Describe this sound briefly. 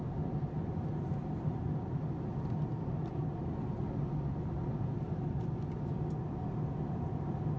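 Steady cabin drone of a Boeing 787-9 airliner in flight: engine and airflow noise with a strong low hum, unchanging in level, with a few faint clicks.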